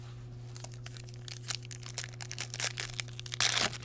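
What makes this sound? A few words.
card pack wrapper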